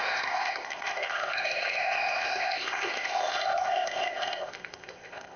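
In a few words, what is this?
crowd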